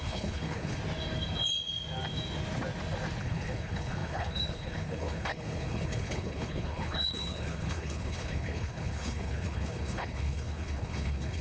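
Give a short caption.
Freight train's covered hopper cars rolling past close by: a steady rumble of steel wheels on the rails, with short high-pitched wheel squeals about half a dozen times.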